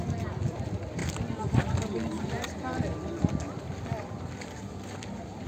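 Indistinct voices of people talking nearby, with a few sharp clicks or knocks through the first half.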